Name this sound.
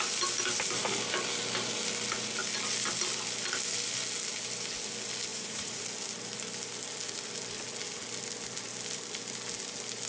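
stir-fry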